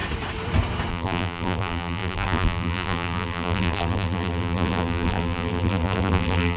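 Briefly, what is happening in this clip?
McNeilus rear-loader garbage truck running at the kerb while bulky household items are thrown into its hopper, with repeated crashes and knocks of wood and furniture landing over the steady engine hum. The hydraulic packer blade cycles to sweep the load in.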